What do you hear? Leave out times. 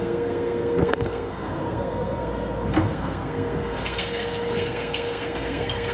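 M7 railcar toilet flushing: rinse water streams and swirls into the stainless-steel bowl over a steady hum.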